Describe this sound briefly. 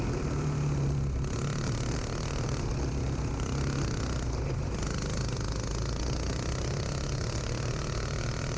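A go-kart's Honda 5.5 hp single-cylinder four-stroke engine running hard at speed, heard from on board, under a steady rush of wind and tyre noise over dirt and gravel.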